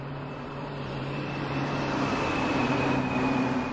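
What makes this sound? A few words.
vehicle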